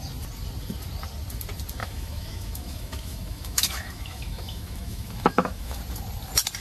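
Spoon and ladle clinking against a ceramic bowl and an aluminium cooking pot, a few light clinks with one louder ringing double clink about two-thirds of the way in. A steady low rumble runs underneath.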